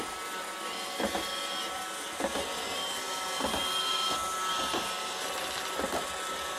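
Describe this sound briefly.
iRobot Roomba 532 robot vacuum running on carpet.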